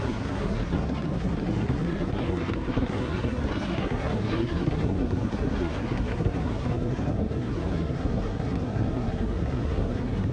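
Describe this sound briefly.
Steady, heavy wind noise on the microphone of a camera riding on a moving motorcycle, with the motorcycle's engine faintly heard beneath it.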